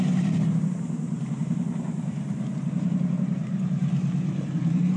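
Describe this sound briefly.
Lifted Dodge Ram's V10 engine revving up as the truck pulls away.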